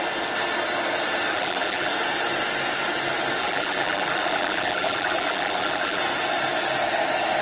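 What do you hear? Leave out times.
Handheld craft heat tool (embossing heat gun) blowing hot air steadily over wet watercolour paint to dry it.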